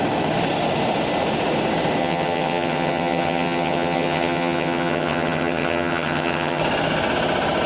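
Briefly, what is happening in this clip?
Jet airliner noise on the apron: a steady, loud rush with a faint high whine running through the first two-thirds.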